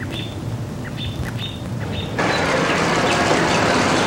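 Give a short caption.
Birds chirping over a low, steady drone of heavy machinery such as a wheel loader's diesel engine.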